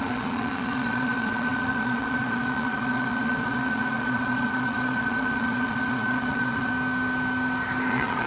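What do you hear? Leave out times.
Bee vacuum motor running steadily with a constant hum.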